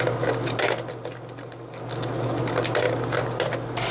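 Small pieces of lava rock dropped by hand into a small plastic water bottle, each landing with a light click: a few in the first second, a quiet gap, then a quick run of clicks about three seconds in.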